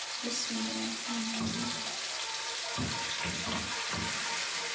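Oil and garlic-ginger paste sizzling in a frying pan as blended onion-tomato puree is poured in from a blender jug, with a few low soft thumps of the puree landing between about one and a half and four seconds in.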